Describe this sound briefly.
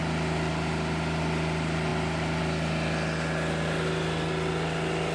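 Wood-Mizer portable band sawmill running steadily, its engine driving the band blade through an English walnut log.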